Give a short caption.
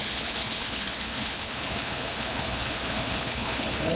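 Egg and bacon frying on a flat-top griddle.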